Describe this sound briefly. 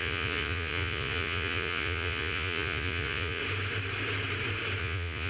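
Van's RV-9A light aircraft in cruise: a steady engine and propeller drone mixed with airflow rushing past a camera mounted on the outside of the plane. It is unchanging throughout.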